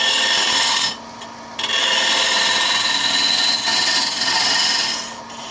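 A turning gouge cutting a spinning maple spindle blank on a wood lathe, rounding over its profile. There are two cuts, a short one and then a longer one from about one and a half seconds in, over a steady hum.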